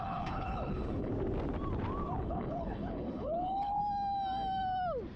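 Roller-coaster riders screaming over heavy wind rushing across the microphone. A woman's long held scream comes at the start, short yells follow, and a second long scream runs from about three and a half seconds in and drops off near the end.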